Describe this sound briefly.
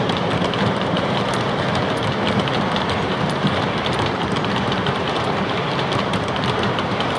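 OO gauge model HST train running on layout track.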